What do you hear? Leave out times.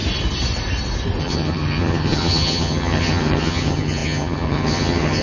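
Freight cars of a passing train rolling by at close range: covered hoppers, a gondola and centerbeam flatcars loaded with lumber. Their steel wheels on the rails make a steady rumble.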